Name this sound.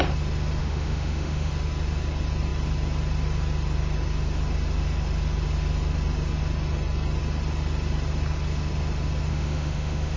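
circlip pliers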